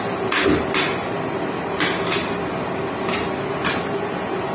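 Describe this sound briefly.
Irregular sharp knocks and clinks of kitchen items, about ten in all: a bottle set down on the counter and a utensil knocking in a frying pan. A steady hum runs underneath.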